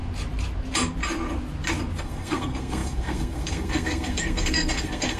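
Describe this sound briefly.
Metal-on-metal clicks and knocks from a vertical mill head being taken apart by hand as the spindle is worked loose.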